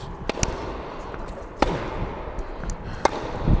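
Tennis rally on an indoor hard court: a Wilson Clash V2 racket and an opponent's racket striking the ball hard, with the ball bouncing between shots. Sharp pops come a second or more apart and echo in the hall.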